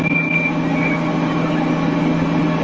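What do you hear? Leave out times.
Fire truck's diesel engine running at a steady speed, a constant low hum that holds one pitch.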